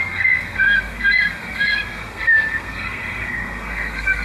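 Recorded gull calls, a string of short cries, played from the speakers hidden inside a sound sculpture, over a steady low hum.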